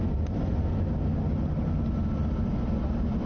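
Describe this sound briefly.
Steady drone of a coach bus engine and road noise heard from inside the passenger cabin.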